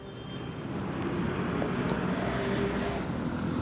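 Engine of a roadside construction machine running steadily. It grows louder over the first second and a half, then holds at a steady pitch.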